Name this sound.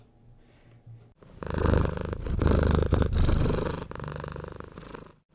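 cat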